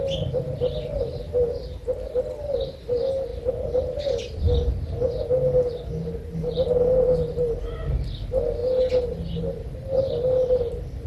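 Doves cooing over and over in a steady run of short coos, with small birds chirping higher in the background.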